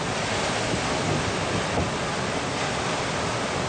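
Ocean waves breaking: a steady rush of surf, with wind rumbling on the microphone.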